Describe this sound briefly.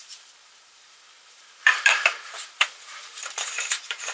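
Small handling sounds as a black hose is pushed and twisted onto a brass tube fitting by hand.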